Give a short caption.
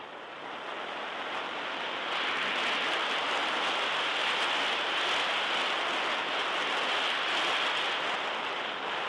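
Sherco enduro motorcycle engine running under load while the bike is ridden over rough dirt and gravel.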